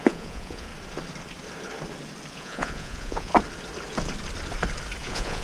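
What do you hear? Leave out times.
Creek water running, with scattered sharp knocks of footsteps and gear on rock.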